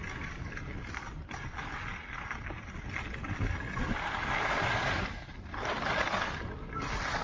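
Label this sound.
snow scraping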